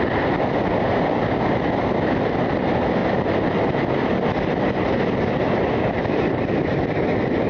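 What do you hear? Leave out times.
Steady wind noise on a helmet-mounted camera while riding a 2009 Harley-Davidson Fat Boy motorcycle at highway speed.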